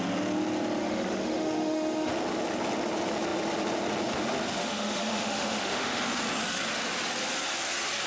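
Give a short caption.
Drag racing cars launching hard off the line, their loud racing engines climbing in pitch through the gears and pulling away down the track.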